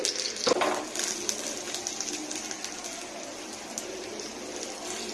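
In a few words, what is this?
frying food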